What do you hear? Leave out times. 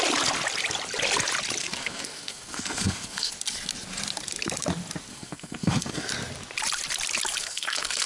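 Water sloshing and trickling around a small inflatable rowing boat.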